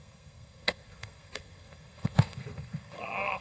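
A football being punted: the foot strikes the ball in one sharp thud about two seconds in, the loudest sound, after a couple of lighter taps. A man's short call follows.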